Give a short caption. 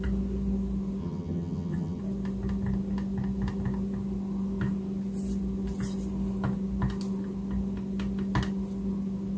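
Stirring stick clicking and tapping against a plastic cup of white acrylic paint as it is thinned: scattered light clicks.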